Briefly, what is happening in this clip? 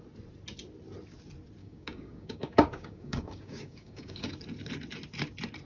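Plastic parts of a SteelSeries Sensei 310 gaming mouse clicking, tapping and rattling as gloved hands take it apart and work its circuit board out of the shell.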